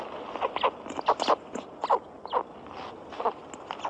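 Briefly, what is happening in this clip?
Birds calling: many short calls in quick, irregular succession over a steady hiss.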